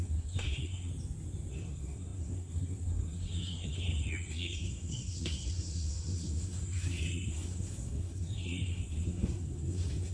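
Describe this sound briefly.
Tropical swamp forest ambience: a steady high-pitched insect drone.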